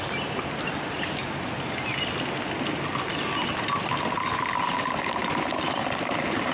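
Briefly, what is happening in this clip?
Hot coffee poured from a black campfire coffee pot into an enamel mug.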